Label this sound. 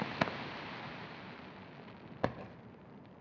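fireworks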